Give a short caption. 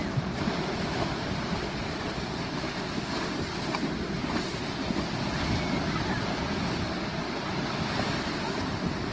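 Ocean surf breaking and washing around horses wading through the waves, with their legs churning the water, heard through steady wind noise on the microphone.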